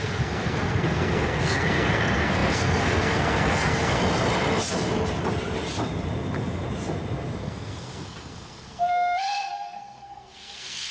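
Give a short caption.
Prussian P8 (class 38) steam locomotive 38 2267 running on the track with a loud rumble and a few clanks.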